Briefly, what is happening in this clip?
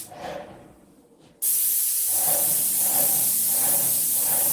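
Graco airless paint sprayer spraying paint through the tip of a pole gun.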